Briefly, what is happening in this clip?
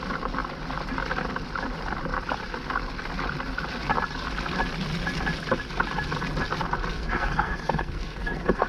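Mountain bike riding over sticky, wet mud on dirt singletrack: steady tyre and rolling noise with frequent sharp clicks and rattles from the bike over bumps.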